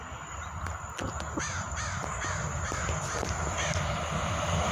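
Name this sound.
vehicle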